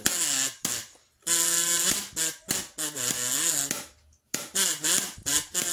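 A person's voice making wordless vocal sounds with wavering, bending pitch, in several short runs with brief pauses.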